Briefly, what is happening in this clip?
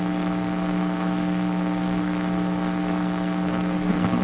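Steady electrical hum with a stack of overtones, faint under room tone. A few soft rustles and clicks come and go.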